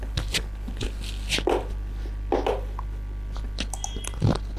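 Scattered short clicks and rustling noises at irregular moments over a steady low hum.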